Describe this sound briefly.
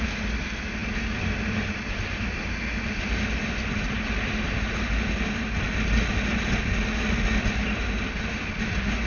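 Motorbike riding along a road: a steady engine hum with road noise and a constant low rumble of wind buffeting the microphone.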